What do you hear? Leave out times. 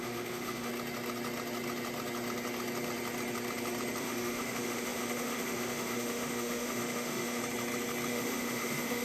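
Lathe running steadily while a cutting tool faces off the ribs of a UHMW plastic track drive sprocket, the cut adding a noisy scrape over the motor's hum.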